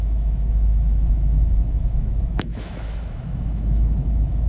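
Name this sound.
rifle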